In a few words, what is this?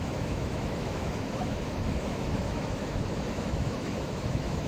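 ocean surf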